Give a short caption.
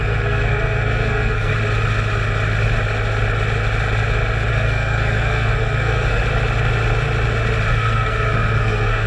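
Motorcycle engine running steadily at cruising speed, its pitch drifting slightly, heard from a camera mounted on the bike with rushing wind noise.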